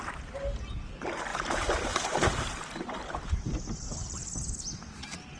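A hooked bowfin (mudfish) thrashing and splashing at the surface while being played on the rod, with uneven bursts of water splashing. About three and a half seconds in, a brief high, fast rattling buzz.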